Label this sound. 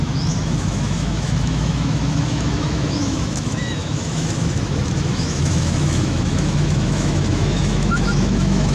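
vehicle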